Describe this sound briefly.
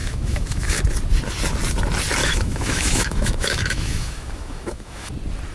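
Nylon stuff sack rustling and scraping as it is handled and opened, in irregular bursts.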